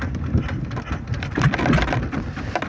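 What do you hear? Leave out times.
Wooden fishing boat's engine running steadily.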